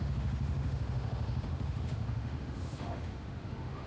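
Low, steady rumble of a nearby idling engine, such as a motorcycle, in street noise; it eases a little near the end.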